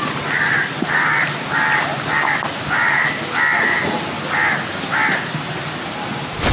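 A crow cawing, a run of about eight harsh caws roughly two-thirds of a second apart, with a couple of small clicks among them. Just at the end a loud low rushing sound comes in.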